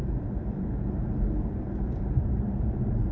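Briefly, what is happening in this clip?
Steady tyre and road rumble from a BMW i4 M50 electric car driving at moderate speed, heard from inside the cabin, with no engine note.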